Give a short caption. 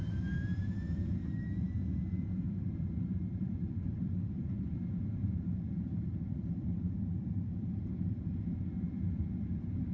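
Boeing 767-400ER's General Electric CF6-80C2 turbofans heard from the cabin over the wing.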